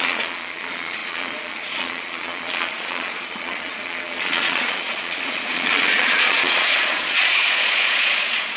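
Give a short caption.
Concrete breaking and rubble falling as a Liebherr R944 high-reach demolition excavator tears into a multi-storey building, a continuous loud clatter.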